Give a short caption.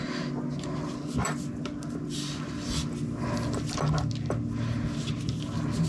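Soft rustling and scattered light clicks of paracord being handled and tucked through the weave of a woven paracord dog collar, over a steady low hum.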